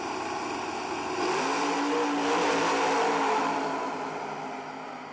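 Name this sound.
drag car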